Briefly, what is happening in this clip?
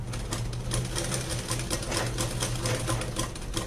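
Sewing machine with a zipper foot stitching a zip onto a silk blouse.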